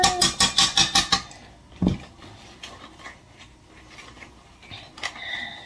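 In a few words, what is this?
whisk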